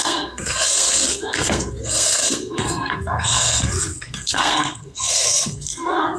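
Wet squelching and smacking of a hand mixing rice with cauliflower curry on a plate, along with close-up chewing, in a series of short irregular bursts.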